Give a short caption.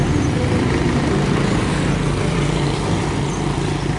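Road traffic: the engines of several cars and trucks running on a busy street, a steady din of engines and road noise.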